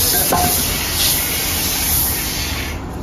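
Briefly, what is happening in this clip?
A steady hiss.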